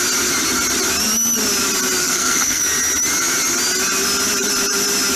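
Lawn tractor engine running loud under load, its note wavering and dipping briefly about one and a half seconds in before picking back up, with a high steady whine above it.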